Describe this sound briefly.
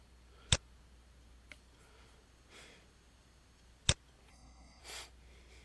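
Computer mouse clicking.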